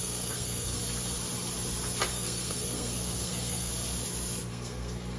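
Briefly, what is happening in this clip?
A thin stream of running water pours steadily onto a cut-open olive flounder on a plastic cutting board, rinsing the blood out as the fish is bled. A steady low machine hum runs underneath.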